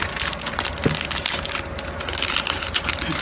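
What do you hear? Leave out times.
Clear plastic zip bags crinkling and paper cutouts rustling as they are handled, in short irregular crackles.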